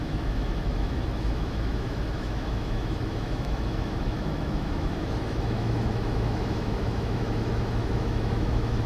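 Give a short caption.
Steady road and engine noise of a car driving, heard inside the cabin.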